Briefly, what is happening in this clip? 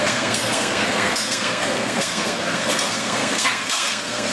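Mereen-Johnson FastTrack infeed conveyor and rip saw running with a steady machine hum, while boards knock and clatter repeatedly on the chains and rollers. The noise dips briefly a few times.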